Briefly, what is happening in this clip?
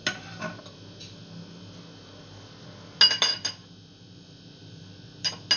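Kitchen clatter while cooking.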